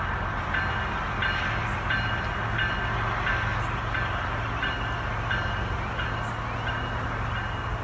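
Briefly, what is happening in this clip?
Approaching diesel freight locomotives, a CSX GE ES44AH leading a Union Pacific EMD SD70M, running with a steady low drone.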